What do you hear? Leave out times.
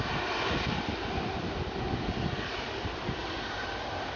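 Jet engines of an Airbus A330-200 on the runway: a steady rumble with faint falling whines.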